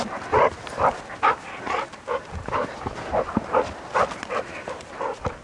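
A dog making short, soft sounds in a steady rhythm, about two or three a second.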